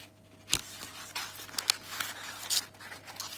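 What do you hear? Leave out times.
Paper and card pages of a handmade junk journal being turned and handled, rustling and crinkling in irregular bursts with sharp little clicks.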